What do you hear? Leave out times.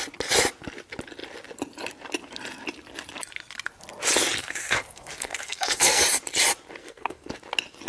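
A person biting and chewing a meat-and-rice burrito in a flour tortilla, with crunchy chewing throughout and five or so louder bites spread through.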